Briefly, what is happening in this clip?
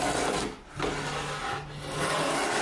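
Plough plane cutting a groove along the edge of a wooden board.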